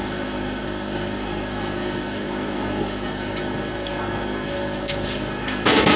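A steady hum made of several fixed tones, then three quick, sharp knocks in a row about a second before the end.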